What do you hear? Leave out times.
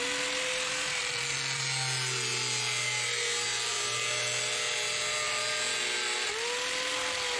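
Angle grinder with a cutting disc running and slicing lengthwise through PVC pipe.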